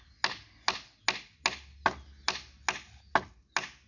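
A hammer driving nails into the wooden frame of a garden trellis: a steady run of sharp blows, about two to three a second.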